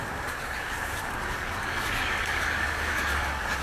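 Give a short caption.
Street traffic.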